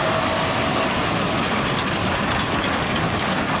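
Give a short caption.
Road traffic: a heavy diesel truck with a trailer drives past close by, its engine and tyres making a loud, steady noise, with more trucks coming along behind.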